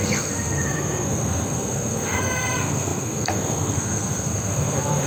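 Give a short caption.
Insects chirring in a steady, continuous high-pitched drone, with a faint outdoor background hum beneath.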